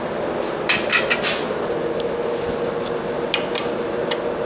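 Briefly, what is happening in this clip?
Sharp metallic clinks and clicks from hands working on the metal head of a DoAll drill press.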